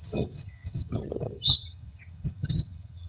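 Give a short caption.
Small birds chirping, many short high calls in quick clusters, with intermittent low rumbles underneath.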